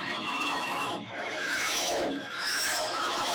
Sound effects > Other
Strange Warping
Made this on accident while playing with paulstretches in audacity